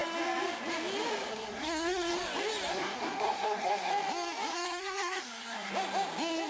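Several 1/8-scale nitro R/C cars on track, their small two-stroke glow engines screaming up in pitch and dropping again over and over as they accelerate down the straights and back off into the turns, several engines overlapping.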